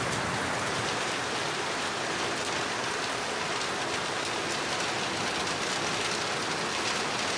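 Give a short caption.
Heavy rain falling steadily, splashing onto waterlogged ground and water.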